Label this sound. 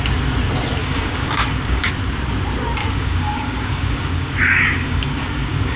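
crow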